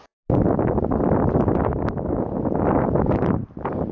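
Wind buffeting the camera microphone outdoors: a loud, uneven rumble that cuts in abruptly about half a second in and eases shortly before the end.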